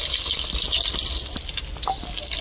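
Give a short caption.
Small samosas deep-frying in hot oil, a steady dense sizzle and crackle.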